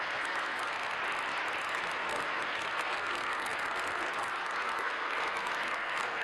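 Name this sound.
applause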